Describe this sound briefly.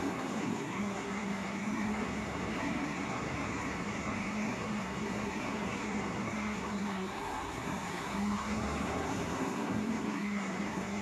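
Natural-gas McNeilus front-loader garbage truck running its engine and hydraulics as the lift arms come down from the dump.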